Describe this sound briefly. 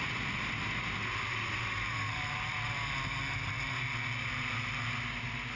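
Honda CBR600 inline-four engine revving on track.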